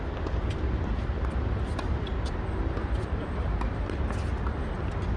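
Tennis ball struck by racquets during a doubles rally: several sharp pops, the loudest about three and a half seconds in, over a steady low rumble.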